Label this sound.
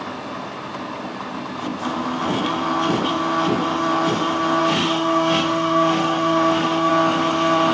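lathe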